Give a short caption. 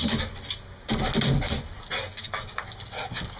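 Excited terrier jumping up and down repeatedly, panting, with irregular thumps and clicks of her paws landing.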